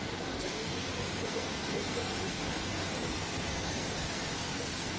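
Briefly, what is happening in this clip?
Heavy thunderstorm rain pouring down in a steady hiss.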